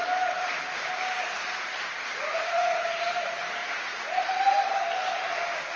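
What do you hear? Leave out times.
Audience applauding steadily.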